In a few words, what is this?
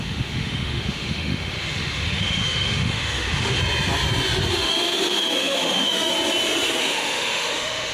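ducted fan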